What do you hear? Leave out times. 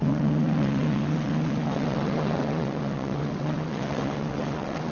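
Cigarette Racing center-console powerboat's quad outboard engines running at speed, a steady low drone over rushing water, with wind on the microphone and a few short knocks.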